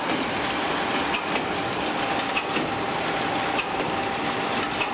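Potato chip (French fries) production line machinery running: a steady mechanical noise with a faint constant whine and many scattered light clicks and rattles.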